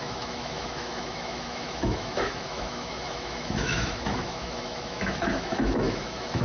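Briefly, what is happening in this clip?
Kitchenware clinking and knocking irregularly: two knocks, a bright clink.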